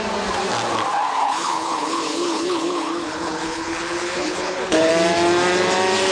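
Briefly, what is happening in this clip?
Several two-stroke racing kart engines revving high, their pitch rising and falling as they brake and accelerate through corners and pass.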